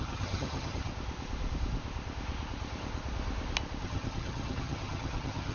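A low, steady engine rumble with a fast even pulse, and a single sharp click about four seconds in.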